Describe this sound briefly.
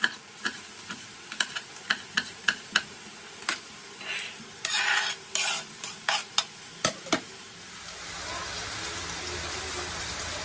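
Minced meat frying in butter in a pan, sizzling as it browns.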